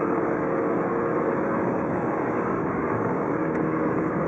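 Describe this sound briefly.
Mazda Roadster's four-cylinder engine driving along.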